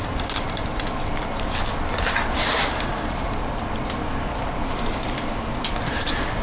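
Dry rub shaken from a plastic shaker bottle onto raw pork loin: scattered light ticks and a short hiss of falling granules about two and a half seconds in, with a hand patting the rub into the meat.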